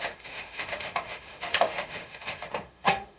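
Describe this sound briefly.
Metal clicking, scraping and rattling as a screwdriver works the screws of an old exhaust fan's rusted motor bracket and the motor and blower wheel are worked loose from the sheet-metal housing.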